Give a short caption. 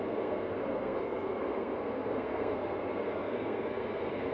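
A Boeing 747-8F freighter's four GEnx turbofan engines running at low taxi power as the jet taxis. A steady jet-engine noise with a thin, high, steady whine on top.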